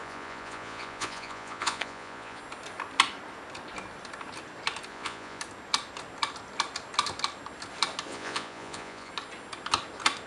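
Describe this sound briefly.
Keys of a Canon Canola L121 nixie-tube desktop calculator being pressed.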